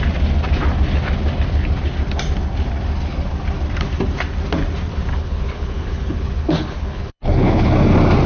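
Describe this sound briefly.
Narrow-gauge passenger train running along the track, heard from an open carriage window.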